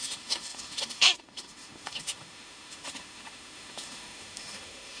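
An American Bully dog rolling and wriggling on a rug: rustling and scuffling, busiest in the first two seconds, with one sharp, louder noise about a second in, then quieter scattered ticks.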